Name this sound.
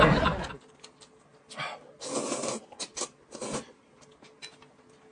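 slurping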